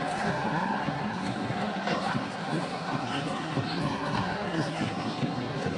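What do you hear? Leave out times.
Live indoor basketball play on a hardwood court: the ball bouncing as it is dribbled and players' sneakers squeaking in short bursts, with voices echoing in the hall.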